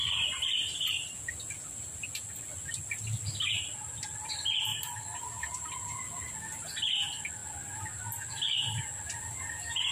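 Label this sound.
bird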